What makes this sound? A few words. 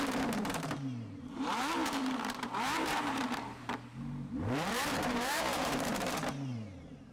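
car engine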